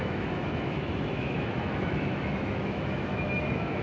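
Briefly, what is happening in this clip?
W7 series Shinkansen train standing at the platform, its onboard equipment running with a steady hum and rush of noise.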